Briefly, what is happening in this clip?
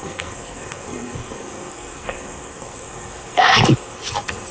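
Forks clicking lightly against plates over a steady high insect drone.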